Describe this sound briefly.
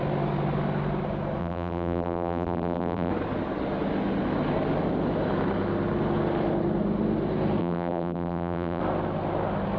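Boeing AH-64E Apache attack helicopters running, their rotors and twin turboshaft engines loud and steady, with a low hum that weakens a little after the midpoint.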